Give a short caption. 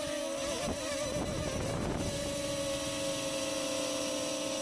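Walkera QR Ladybird micro quadcopter's motors and propellers whining steadily, heard through the keychain camera's microphone on board.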